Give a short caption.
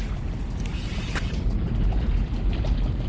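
Wind buffeting the microphone as a steady low rumble, over small waves lapping at a rocky shore.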